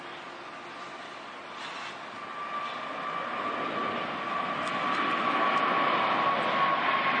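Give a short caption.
Boeing 777-200ER's GE90 turbofan engines at takeoff thrust as the jet climbs out overhead.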